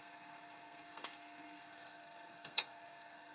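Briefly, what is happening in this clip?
Seaweed stir-frying in sesame oil in a stainless steel pot: a utensil clinks and scrapes against the pot.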